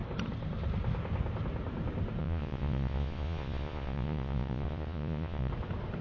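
Wind buffeting the microphone of a camera held out in tandem paragliding flight: a steady low rushing rumble, with a louder burst near the end.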